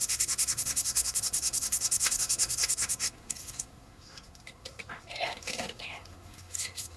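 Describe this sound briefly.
Fine 2000-grit sanding stick rubbed over a plastic model-kit truck cab part, smoothing out the scratches left by the coarser grits.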